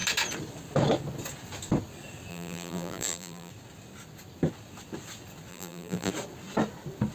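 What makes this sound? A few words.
cordless drill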